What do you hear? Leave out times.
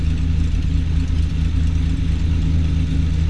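Cessna 210's six-cylinder piston engine and propeller idling steadily with the aircraft stationary before takeoff, heard from inside the cabin: a low, even drone that does not change.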